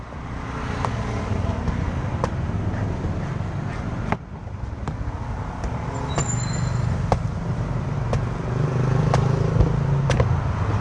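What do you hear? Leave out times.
A cleaver chopping and slicing into the husk of a young green coconut on a wooden board: sharp chops at irregular intervals, over steady road-traffic noise.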